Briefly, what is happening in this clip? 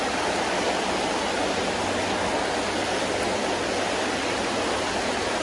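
Shallow trout creek rushing steadily over a rocky riffle: an even, unbroken rush of water.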